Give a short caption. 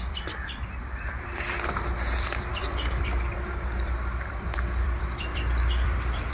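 Outdoor rural ambience: small birds chirping and a crow cawing over a steady low rumble.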